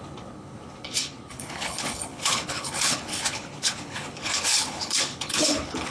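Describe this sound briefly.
Irregular metal clattering and knocking of a stainless steel steamer pot.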